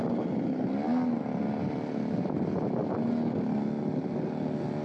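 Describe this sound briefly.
Giant-scale RC aerobatic plane's engine and propeller running in flight, the throttle swinging up and down through 3D manoeuvres.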